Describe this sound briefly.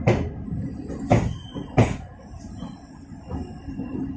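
Wheels of a slow-moving passenger train knocking over a rail joint.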